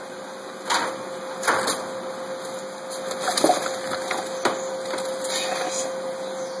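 Baby squirrels' claws scratching and clicking on wire cage mesh: a few short scrapes and taps, the loudest nearly three and a half seconds in, over a steady hum.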